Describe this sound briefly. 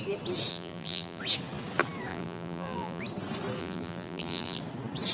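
Newborn macaque squealing.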